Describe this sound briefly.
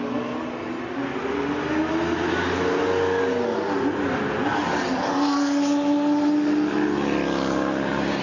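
Car engines revving and passing by, their pitch sliding up and down again and again, with a short run of rapid clicks late on.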